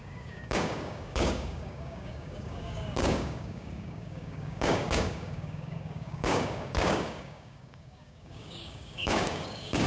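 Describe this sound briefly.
Aerial fireworks fired from boxes on a street: about eleven loud bangs at uneven intervals, several coming in quick pairs, each with a short echoing tail. There is a short lull just before the last two bangs.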